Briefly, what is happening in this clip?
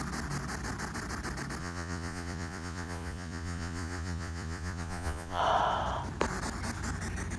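Hedgehog curled into a ball, huffing in quick short puffs and ticks.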